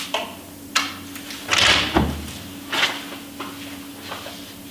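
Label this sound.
door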